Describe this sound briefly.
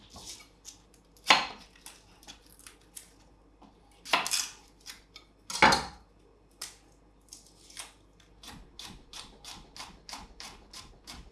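Chef's knife chopping onion on an end-grain wooden cutting board.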